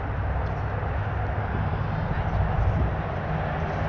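Steady wind rumble on the microphone of a camera riding along on a moving bicycle.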